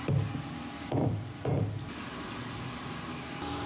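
Pakoras deep-frying in mustard oil in a kadhai, sizzling steadily, with three sharp knocks about half a second, a second and a half and one and a half seconds in.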